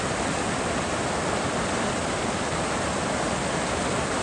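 Small mountain forest stream rushing and splashing over rocks and fallen logs, a steady, unbroken rush of water.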